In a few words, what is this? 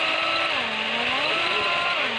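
air jack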